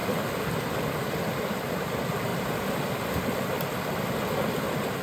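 Fast-flowing river water rushing, a steady noise. The river is swollen and still rising.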